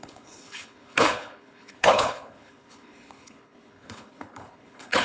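Skateboard clacking on a concrete floor: a sharp knock about a second in and another a moment later, then a louder clack near the end as the board is popped for a kickflip attempt.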